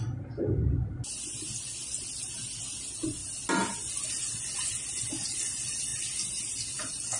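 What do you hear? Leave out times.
Sliced onions sizzling as they fry in hot oil in a pan.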